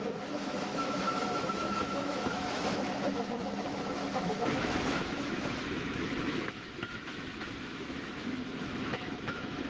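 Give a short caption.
Heritage railway passenger train running along the line, heard from aboard: a steady rumble and rattle of wheels on the rails with some clickety-clack.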